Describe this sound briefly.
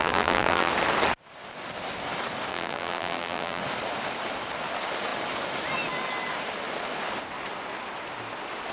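Swollen, flooding river water rushing against and under a low bridge, a steady rushing noise.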